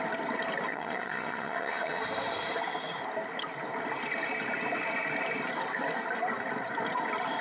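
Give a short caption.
Underwater sound picked up through a camera housing: scuba divers' exhaled bubbles rushing past and regulator breathing, over a steady crackling water noise.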